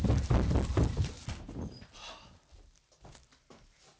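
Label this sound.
footsteps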